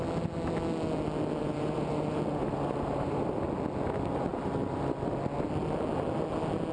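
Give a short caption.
Motor and propeller of an FPV flying wing heard from the onboard camera in flight.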